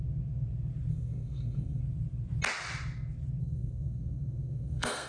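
Two sharp cracks about two and a half seconds apart, each with a short hissing tail, over a steady low hum.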